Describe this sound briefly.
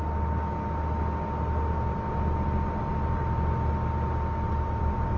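Steady background hiss and low hum with a constant high whine, the electrical and recording noise under a wordless screen recording.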